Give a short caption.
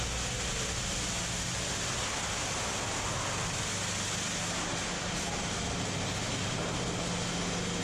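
Steady industrial noise of mussel-processing machines and conveyors running, a low hum under a loud even hiss.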